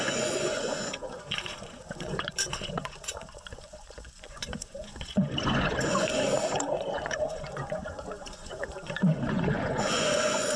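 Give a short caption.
Underwater water noise with a diver's breathing cycle.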